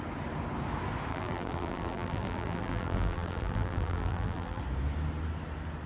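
Small wheels rolling steadily over asphalt up a slope. About halfway through, a car's engine comes close, adding a low hum that fades again near the end.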